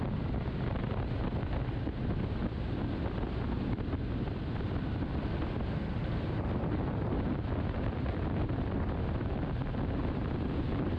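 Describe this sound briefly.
Steady wind rush buffeting the microphone of a motorcycle riding at road speed.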